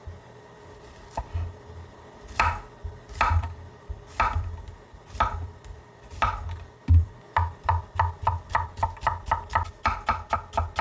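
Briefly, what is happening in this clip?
Chef's knife chopping zucchini and carrot on a thick end-grain wooden board. A few separate knocks come first.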